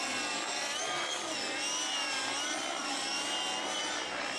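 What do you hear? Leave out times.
Radio-controlled model helicopter engine and rotor whine, the pitch rising and falling continuously as it flies aerobatics.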